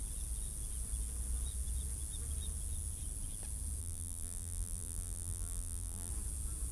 Tempelhofer Feld, Berlin, Deutschland - intense crickets in high grass
hot summer morning at former Tempelhof airfield, intense cricket sounds in the high grass, microphone close to the ground. deep drones are audible too.
(Sony PCM D50, DPA4060)